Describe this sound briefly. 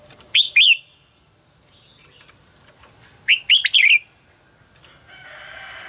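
Red-whiskered bulbul singing.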